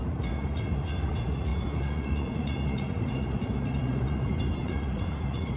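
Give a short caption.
Low, steady rumble of a train approaching the station.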